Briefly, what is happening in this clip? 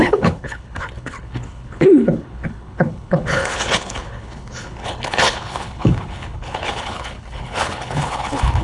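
Coughing and short vocal outbursts from someone eating very spicy noodles, reacting to the heat.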